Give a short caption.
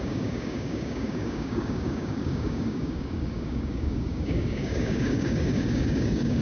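Ocean surf washing onto a sandy beach, mixed with wind rumbling on the microphone.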